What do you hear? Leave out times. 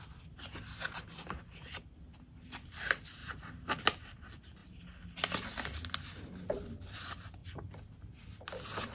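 Paper sticker-book pages rustling and flapping as they are leafed through by hand, with scattered soft taps and clicks.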